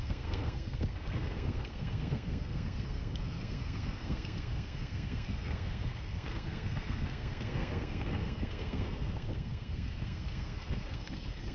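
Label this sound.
mountain bike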